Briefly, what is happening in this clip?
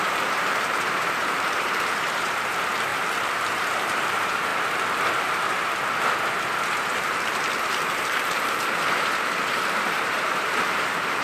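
Heavy rain falling steadily, with water pouring off a roof edge.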